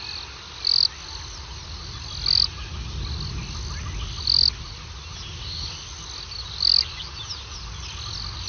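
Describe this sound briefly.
Bush wildlife calling.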